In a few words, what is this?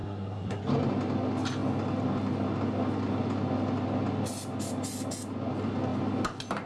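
lathe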